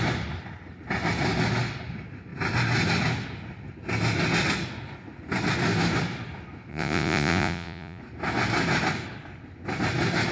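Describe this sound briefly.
Tank cars of a freight oil train rolling past, their steel wheels clacking over the junction's rail joints and crossings in a steady rhythm.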